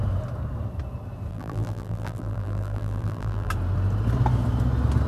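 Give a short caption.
Scania R500 V8 truck engine with loud exhaust pipes, heard from inside the cab while driving. Its deep drone swells and eases as the truck pulls away and slows.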